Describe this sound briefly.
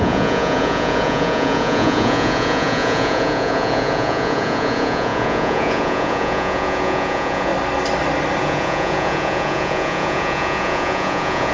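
Radiotherapy linear accelerator running its pre-treatment imaging scan: a steady whirring hum with several steady tones and a few faint clicks.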